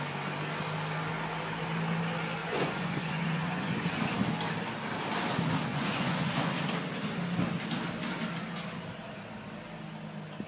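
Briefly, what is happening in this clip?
Bedford lorry and Land Rover engines running as the vehicles pull away.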